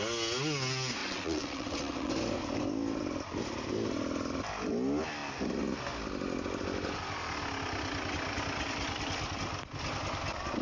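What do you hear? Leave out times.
Off-road dirt bike engines revving hard on a muddy climb. The pitch keeps rising and falling as the throttle is worked.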